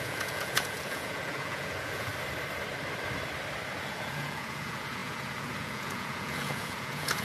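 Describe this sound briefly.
Homemade servo's DC gear motor running through its metal gearbox, giving a steady hum with a faint whine.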